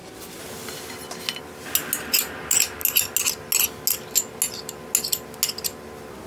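A metal spoon clinking and scraping against a small glass bowl while scooping out thick mayo-style sauce, a quick irregular run of sharp clicks through the middle few seconds.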